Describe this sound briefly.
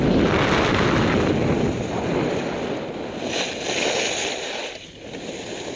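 Skis sliding and carving on groomed snow, a rushing hiss that swells and fades, with wind buffeting the microphone.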